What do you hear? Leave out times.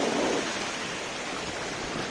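Ocean surf breaking and washing up the beach, a steady rushing noise.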